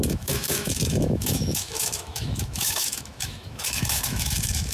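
A cloth tug rag being shaken and yanked while a Malinois puppy bites and tugs on it: an irregular run of sharp flaps and snaps.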